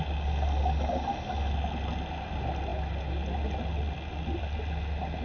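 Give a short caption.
Underwater ambience of a scuba dive: a steady watery hiss, broken by a few short rushes of exhaled bubbles from the diver's regulator.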